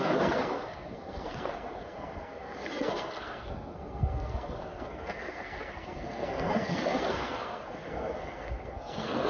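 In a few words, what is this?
waves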